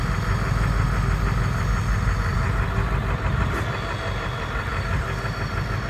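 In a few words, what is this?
engine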